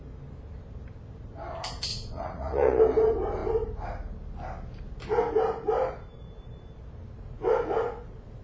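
A dog barking in short bouts, four times with pauses between.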